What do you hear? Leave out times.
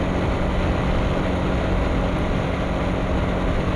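Wind rush over the motorcycle's Bajaj NS200 single-cylinder engine running steadily at road speed.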